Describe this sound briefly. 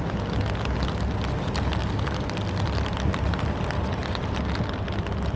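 Typhoon wind buffeting the microphone as a steady low rumble, with scattered sharp ticks of raindrops.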